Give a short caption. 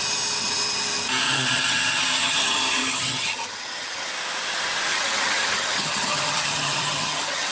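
Angle grinder with a cut-off wheel cutting through metal tubing.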